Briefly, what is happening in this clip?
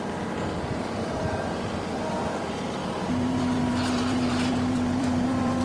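John Deere compact tractor diesel engines running.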